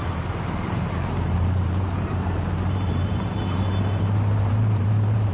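Motor vehicle engine running with a steady low hum, louder near the end, over a continuous wash of traffic noise from vehicles driving through a flooded street.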